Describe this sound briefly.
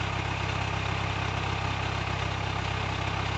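A vehicle's engine idling, heard from inside the cab as a steady low hum with an even, fast pulse.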